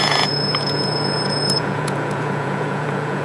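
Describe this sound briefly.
Radio static hiss from a ghost-hunting spirit box over a steady low hum.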